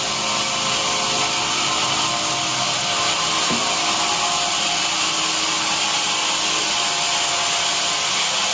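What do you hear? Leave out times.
Sawmill band saw running and cutting lengthwise through a large mahogany log: a steady high hiss from the blade with a low motor hum beneath.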